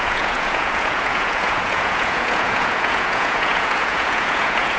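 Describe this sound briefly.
Concert-hall audience applauding steadily.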